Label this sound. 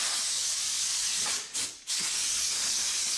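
lathe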